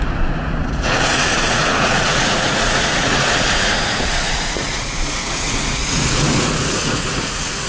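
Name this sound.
firework fountain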